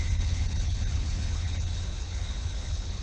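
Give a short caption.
Steady low rumble of an approaching freight train's diesel locomotive, with a light hiss above it.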